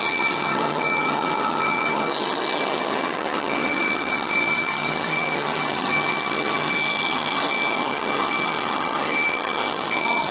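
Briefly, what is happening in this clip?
Hangfa OmniTurtle omnidirectional mobile platform moving on its mecanum wheels: a high warning beeper repeats steadily over the hum of its electric drive.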